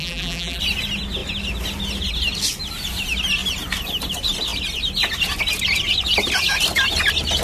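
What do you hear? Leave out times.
A brood of young Bangkok game-fowl chicks peeping continuously, many high calls overlapping.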